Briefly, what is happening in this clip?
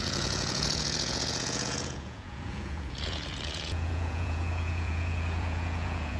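Engines and exhausts of classic cars driving past and pulling away, in several short clips cut together.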